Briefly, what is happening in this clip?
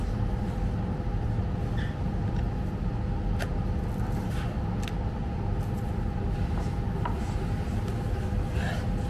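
Steady low rumble of room noise with a faint constant hum.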